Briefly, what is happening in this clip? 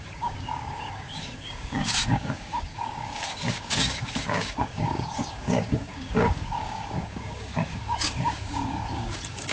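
Lion cubs growling in short rough bursts as they play-fight.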